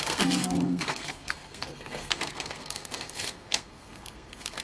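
Small clicks and plastic rustling as packets of self-adhesive craft gems are handled and sorted through, with one sharper click near the end.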